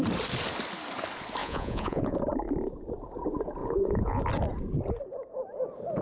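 Water splashing, then from about two seconds in a muffled, dull gurgling and churning of water, as if heard with the microphone under the surface.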